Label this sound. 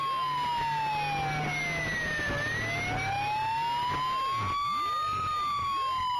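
siren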